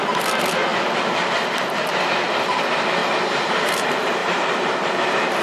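Steam locomotive running under power, a steady noisy exhaust with a few short sharp knocks on top.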